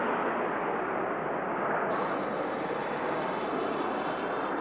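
Fighter jet's engine noise, a steady jet rumble slowly fading as the jet flies away, with a faint high whine coming in about one and a half seconds in.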